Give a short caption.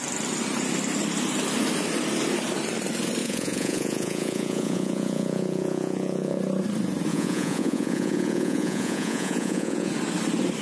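Street traffic noise: motorcycle and car engines running and passing, a steady loud rumble.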